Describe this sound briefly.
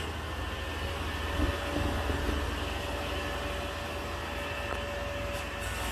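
Steady low machine hum with a faint whine.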